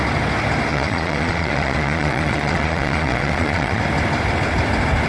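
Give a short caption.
Diesel engines of garbage trucks idling steadily, a constant low engine sound.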